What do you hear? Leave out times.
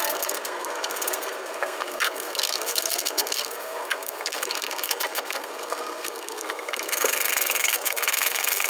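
Tools and engine parts being handled during reassembly: scattered clicks and knocks.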